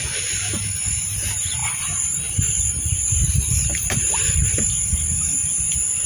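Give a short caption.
Outdoor ambience on a phone microphone, with low thumps of wind and handling.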